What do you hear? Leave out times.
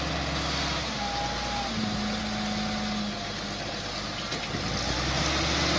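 XCMG LW300KN wheel loader's diesel engine running under load, its pitch rising and falling again and again as the machine works.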